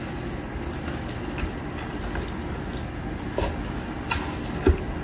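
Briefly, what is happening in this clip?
Wet handling of a raw brined turkey being flipped over and settled on a wooden cutting board: a few short, sharp wet clicks and slaps of skin over steady low room noise.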